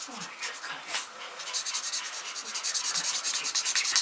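A colouring pen scribbling back and forth on paper in quick, scratchy strokes, about eight a second, louder from about two seconds in.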